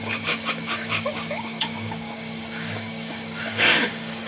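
A baby fussing at the sour taste of lemon: short, breathy whimpers and mouth noises, a sharp click a little under two seconds in, and a longer cry falling in pitch near the end, over a steady electrical hum.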